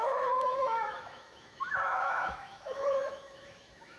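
Hunting hounds baying while trailing a paca: three drawn-out bays, the first the longest and the last the shortest.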